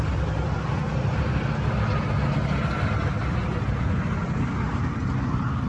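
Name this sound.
truck engine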